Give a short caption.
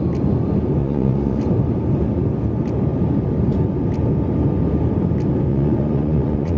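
Steady roar of a small passenger jet's engines and airflow heard inside the cabin in flight.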